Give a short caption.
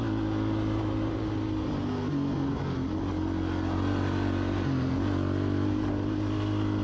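ATV engine running under way, its pitch mostly steady.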